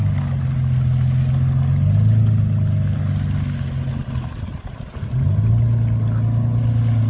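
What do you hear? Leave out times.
Toyota Tacoma pickup engine revving up and easing off again and again as the truck pushes through a muddy, water-filled rut on a dirt trail, heard from outside the truck.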